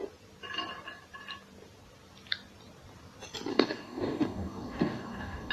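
A person chewing food close to the microphone: irregular mouth clicks and smacks, thicker and more frequent in the second half.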